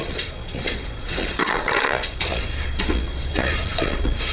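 Metal clinks and knocks of a tool against the open crankcase and crankshaft of a Gilera Runner scooter engine, loudest twice, about a second and a half and two seconds in, over a low steady hum.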